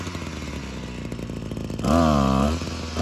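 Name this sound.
brush cutter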